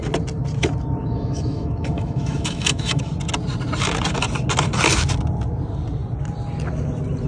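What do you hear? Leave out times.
A plastic egg carton being handled and opened: a run of clicks, crinkles and snaps.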